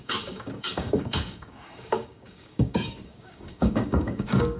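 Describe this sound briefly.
Exhaust springs being unhooked with a spring-puller tool and the exhaust pipe worked off a two-stroke triple snowmobile engine: a string of irregular metal clicks, clanks and rattles.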